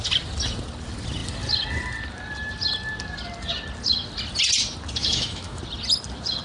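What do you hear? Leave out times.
Eurasian tree sparrows chirping in many short, quick calls.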